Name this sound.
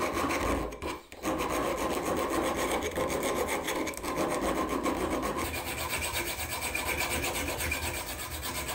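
hand file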